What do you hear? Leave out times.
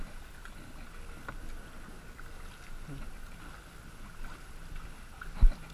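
Kayak paddling: the paddle blades dipping and water splashing and lapping at the kayak's hull.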